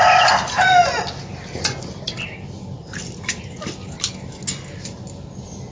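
A rooster crows once, a call of about a second and a half that falls in pitch at its end. After it come a series of light clinks and taps of steel plates, bowls and a spoon being handled.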